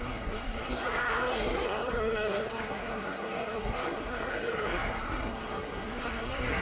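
Airbus A320neo's jet engines running at taxi power: a steady whine with two held tones over a low rumble, swelling briefly about a second in.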